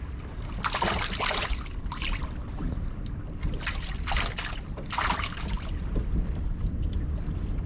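Steady low rumble of a bass boat held on spot lock by its trolling motor, with wind on the microphone. Four short hissing splashes of water come at about 0.5, 2.2, 3.5 and 5.2 seconds in.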